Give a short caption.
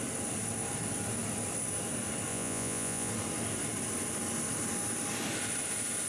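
Aircraft auxiliary power unit running on the ramp.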